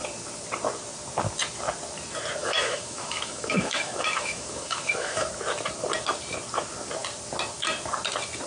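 Close-range eating: chewing, with scattered small clicks and taps of a plastic spoon against a bowl of soup while fried fish is picked apart by hand.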